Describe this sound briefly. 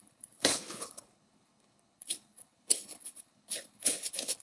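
Pocketknife blade picking and cutting the stitching of a sewn-on fabric label, close up: a run of short sharp clicks and snips as threads give.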